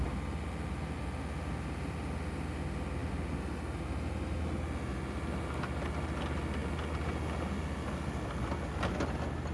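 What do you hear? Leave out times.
Volvo EC60C midi excavator's diesel engine idling steadily, a low, even drone.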